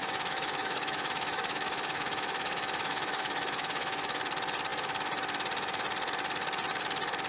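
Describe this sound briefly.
A small machine running steadily: an even whirring clatter over a constant hum.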